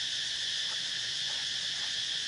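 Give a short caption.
Steady chorus of insects: an unbroken high drone holding several fixed pitches.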